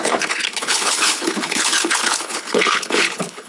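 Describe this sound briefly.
Hand scraper chipping and scraping dry-ice-frozen sound deadening off a car's sheet-metal floor pan, a fast, continuous run of scratches, taps and small cracks. The tar-like deadening is frozen brittle so it cracks off the steel.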